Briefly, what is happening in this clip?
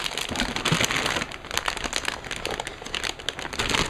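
Clear plastic bags around model-kit parts runners crinkling continuously as they are handled and shuffled through.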